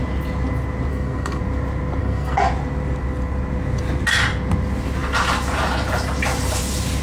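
Plastic forks knocking and scraping against a bowl as noodles are stirred and lifted: a few light clicks, the clearest about two and a half and four seconds in.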